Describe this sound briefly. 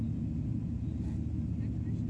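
Jet airliner heard from inside the cabin while it taxis: a steady low rumble.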